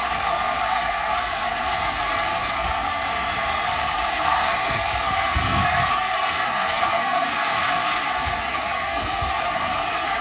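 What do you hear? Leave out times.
Standing steam locomotive hissing steadily: a continuous, even rush of escaping steam that barely changes in level.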